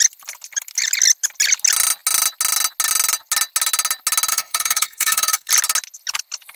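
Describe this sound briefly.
Hammer blows on a hydraulic puller clamped to a rusted BMW rear wheel hub, ringing metallically.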